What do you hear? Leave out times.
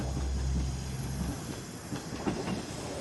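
Trains rolling on rails. In the first part a Tobu 50000 series electric train passes with short high-pitched wheel squeals. Later a louder, closer passage with the rapid clatter of wheels over rail joints.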